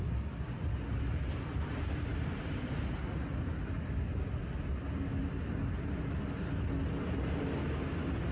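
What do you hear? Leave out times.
Steady road and traffic noise heard from inside a moving car.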